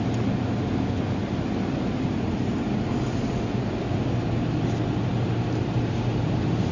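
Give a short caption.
Touchless conveyor car wash running, heard from inside the car's cabin: a steady low hum with an even hiss of spray as tri-foam soap is applied over the car, and a few faint ticks.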